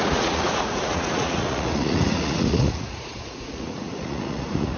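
Stormy lake waves breaking and washing over a rocky shore, with wind buffeting the microphone. The surf is louder for the first three seconds, then drops a little.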